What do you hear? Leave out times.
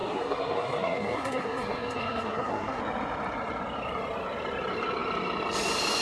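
Electric servo of a 1/14 RC dump truck whining steadily as it tips the steel bed under a full load of dirt.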